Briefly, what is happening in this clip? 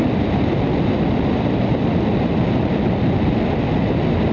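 Steady rushing drone of a Cessna 177RG Cardinal in flight on final approach: wind rushing over a camera mounted outside under the wing, mixed with the aircraft's four-cylinder engine and propeller.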